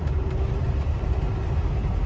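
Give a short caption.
Mack Titan semi truck's diesel engine and road noise at cruising speed, heard from inside the cab as a steady low rumble with a constant hum.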